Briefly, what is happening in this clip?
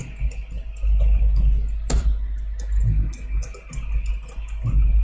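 Computer keyboard typing.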